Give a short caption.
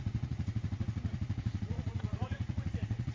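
ATV engine idling while the quad sits bogged in deep mud.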